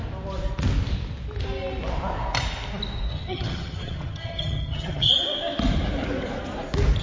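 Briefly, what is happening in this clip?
Family badminton rally in a large, echoing gym: repeated sharp racket hits on the shuttlecock, footsteps and short high sneaker squeaks on the wooden floor, with indistinct voices in the background.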